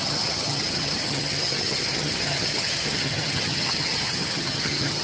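Shallow stream running over rocks, a steady rush of water, with a steady high-pitched whine over it.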